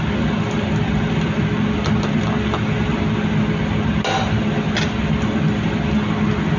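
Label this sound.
air fryer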